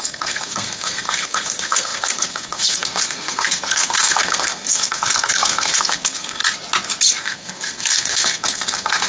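A metal-tipped tool stirring thick homemade structure paste (gesso, white glue, talc and a little baking soda) in a small cup, with quick, irregular clicks and scrapes of metal against the cup's sides as the paste is mixed smooth.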